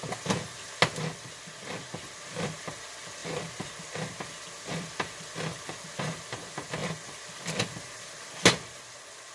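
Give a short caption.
Can opener cutting around a can of pumpkin puree: a long run of short clicks.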